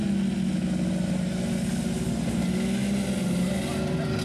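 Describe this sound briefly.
Several car engines from demolition-derby sedans revving up and down over one another, their pitch rising and falling constantly as the cars drive and ram each other. Voices can be heard under the engines.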